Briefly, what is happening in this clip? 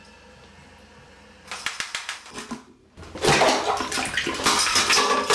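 Rushing water from a toilet flush, with the clatter of a metal reach grabber knocking against the porcelain bowl and tub.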